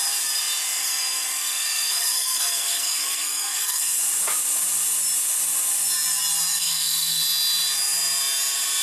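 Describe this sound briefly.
Tilting-table log saw (Wippsäge) with its circular blade cutting through oak beams: a loud, continuous high whine and rasp whose pitch sags each time the blade bites into the wood, over several cuts, with an occasional sharp click.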